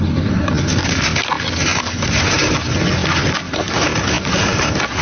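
Hands squeezing and crumbling gritty charcoal powder and lumps, giving a dense run of crunching and crackling with many small sharp crackles.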